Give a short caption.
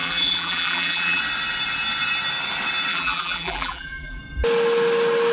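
Circular saw cutting timber decking boards, its whine wavering in pitch as the blade takes the wood.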